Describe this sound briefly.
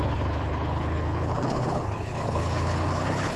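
Honda CB500X parallel-twin motorcycle engine running steadily while riding, mixed with wind noise.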